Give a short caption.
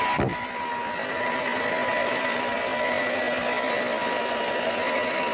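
Handheld hair dryer blowing steadily, with a high whine over the rush of air.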